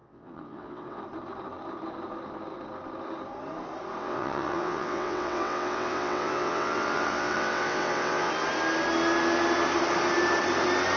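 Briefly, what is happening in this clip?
Electric starter motor driven by a PWM speed controller, run up smoothly.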